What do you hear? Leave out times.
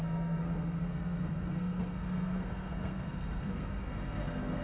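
Fiat 124 Spider Abarth's 1.4-litre turbocharged inline-four running at a steady cruise, heard from the open cockpit with the top down over a low rumble of road noise.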